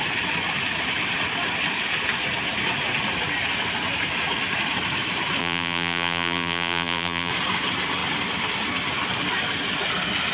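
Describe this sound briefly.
Steady rush of a small artificial waterfall pouring over rocks into a fish pond.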